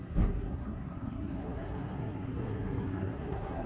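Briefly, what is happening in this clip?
Street traffic: steady road noise of cars.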